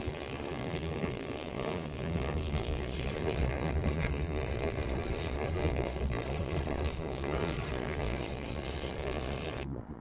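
Brazing torch flame hissing steadily on a copper refrigerant line joint at a liquid-line filter drier as the joint is brazed.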